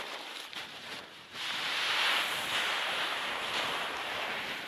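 Wind gusting: a rushing hiss that swells about one and a half seconds in and then slowly eases.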